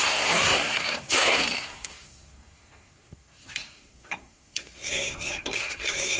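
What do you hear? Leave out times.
Steel plate clamped in a bench vise being worked with a hammer and a punch or chisel, to break out a chain-drilled flange.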